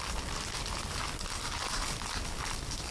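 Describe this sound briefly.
Plastic shipping bag crinkling with many quick, irregular crackles as it is pulled open by hand.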